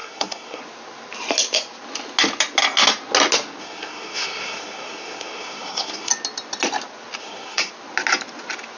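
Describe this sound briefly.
Spring-loaded desoldering pump (solder sucker) being cocked and fired while a diode is desoldered, with handling knocks of the circuit board and tools.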